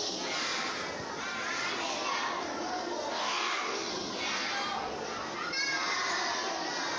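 A large group of children shouting and cheering together, many voices overlapping in surges about once a second.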